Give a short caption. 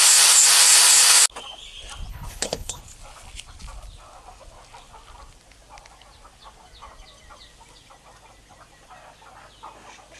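Electric angle grinder running at full speed with an abrasive disc pressed against the steel of rusty pliers, a loud steady whine with the rasp of the grinding.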